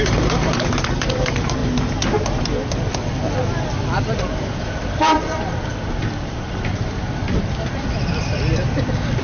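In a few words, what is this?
car horn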